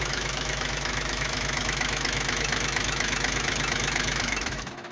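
Toyota 2H 4.0-litre straight-six diesel engine, freshly fitted, idling steadily. The sound falls away about five seconds in.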